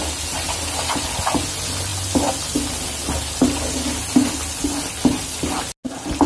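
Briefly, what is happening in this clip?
Thick onion-tomato masala sizzling in a frying pan while a wooden spatula stirs it.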